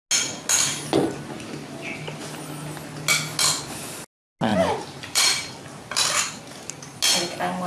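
Metal spoon clinking and scraping against a ceramic plate of rice, about ten sharp clinks at uneven intervals, broken by two brief silent gaps.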